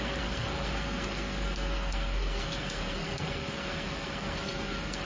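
Knitting needle tips clicking lightly and irregularly against each other as brioche stitches are slipped and purled, over a faint steady hum.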